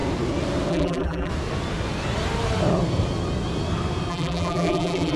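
Quadcopter drone's propellers whining, their pitch rising and falling as the drone holds its hover, over wind noise on the microphone and the surf.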